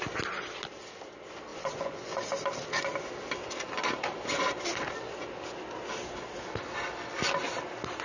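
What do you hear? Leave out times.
Hands working a loose seven-rib engine drive belt out behind a plastic radiator fan: light rubbing and scraping with scattered small clicks and knocks of rubber and plastic.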